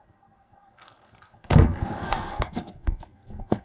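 Plastic treat-dispensing ball pushed about by a cat, the dry kibble inside rattling: a sudden loud rattle about halfway in, then a string of sharp clicks and knocks.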